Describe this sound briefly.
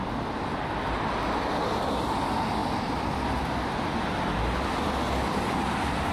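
Road traffic on a multi-lane city road: the steady noise of passing cars' tyres and engines.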